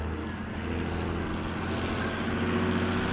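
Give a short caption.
A motor vehicle's engine running close by, its pitch rising and falling.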